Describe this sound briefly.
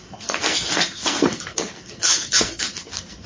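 A knife cutting and sawing into a shipping package's wrapping and tape: irregular short scrapes, squeaks and rustling of the packaging.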